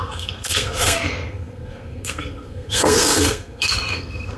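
Close-up eating sounds of spicy instant noodles: noodles slurped and chewed, chopsticks clinking against a glass bowl, and a loud slurp from the bowl about three seconds in.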